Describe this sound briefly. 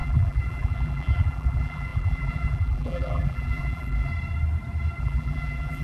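Norfolk Southern manifest freight train's cars rolling past with a continuous low, throbbing rumble, over a steady high whine of several held tones.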